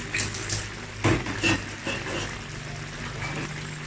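Thick chilli sambal sauce sizzling and bubbling in a wok, a steady soft hiss with scattered small pops and crackles, a few sharper ones in the first two seconds.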